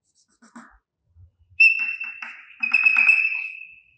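Chalk on a blackboard drawing a dashed line in short strokes, giving a series of quick taps. Over them is a high, steady squeak of the chalk in two stretches, starting a little under two seconds in and running to the end.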